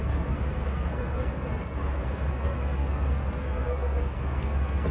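Steady cabin noise of an Airbus A320 in flight: an even, deep rumble of engines and airflow that does not change.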